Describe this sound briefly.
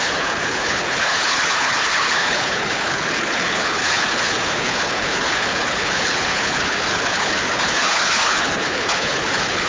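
Steady, loud rushing wind and propeller noise picked up by a keychain camera riding on an E-Flite Apprentice RC trainer plane in flight. The plane's electric motor is buried in the airflow hiss.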